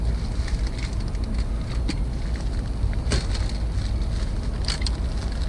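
Low rumble of wind buffeting the microphone, with a few scattered sharp clicks and rustles of handling, the sharpest about three seconds in.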